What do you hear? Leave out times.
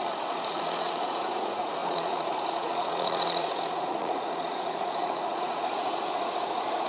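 John Deere 5045D tractor's three-cylinder diesel engine running steadily under load as the cage-wheeled tractor works through wet paddy mud.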